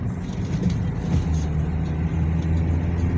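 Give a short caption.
Toyota Corolla GLi 1.3's four-cylinder engine heard from inside the cabin, accelerating hard through the first three gears of a manual gearbox, its revs climbing in each gear and dropping back at each shift.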